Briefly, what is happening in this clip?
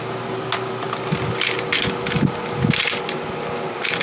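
Dayan GuHong 3x3 speed cube turned rapidly through a timed solve.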